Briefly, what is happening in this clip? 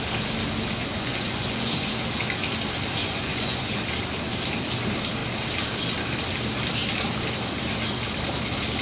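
Steady rain falling on leaves: a constant hiss with a dense patter of individual drops.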